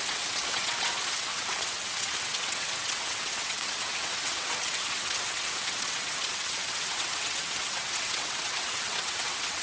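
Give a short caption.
Steady rain falling: a continuous even hiss dotted with small drop ticks.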